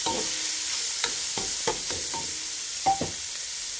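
Crumbled beef sausage and sliced onion sizzling in a frying pan while a spatula stirs them, scraping and knocking against the pan several times. The loudest stroke comes about three seconds in.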